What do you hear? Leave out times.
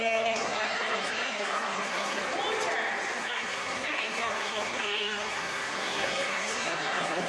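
Indistinct chatter of an audience in a large indoor hall, many voices overlapping with no single clear talker.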